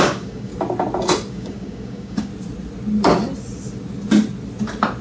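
Plastic children's sippy cups and bottles knocking and clattering against each other as they are picked up and sorted in a crowded drawer. The knocks and clicks are light and come at irregular moments.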